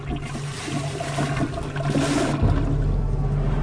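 A toilet flushing: a loud rush of water starts about half a second in and lasts about two seconds, then gives way to a lower rumble, over a low steady hum.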